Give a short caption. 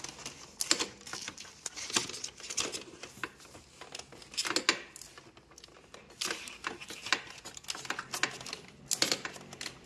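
Irregular plastic clicks, knocks and rustling as hands press foam-insulated pipes into the plastic pipe holder on the back of a split-type air conditioner's indoor unit.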